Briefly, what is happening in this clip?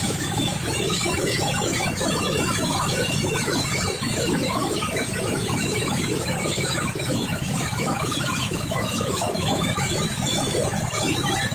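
A long string of Chinese firecrackers going off in a continuous, rapid crackle of bangs.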